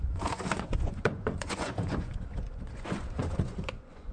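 Rotten plywood boat floor cracking and splintering as it is torn up by hand: a run of irregular crunches and snaps.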